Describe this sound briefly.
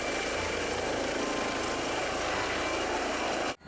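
Helicopter running.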